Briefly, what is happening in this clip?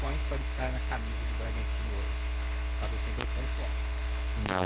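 Steady electrical mains hum with a stack of its overtones, running under the studio audio.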